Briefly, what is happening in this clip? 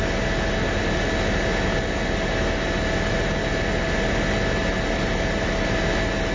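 Steady cabin noise of an aircraft in flight: a deep engine drone and rushing air with a constant high whine over it.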